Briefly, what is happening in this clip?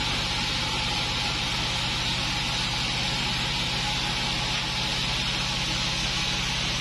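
Sawmill log band saw and its drive engine running steadily, a continuous loud mechanical drone.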